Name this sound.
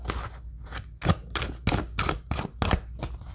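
playing cards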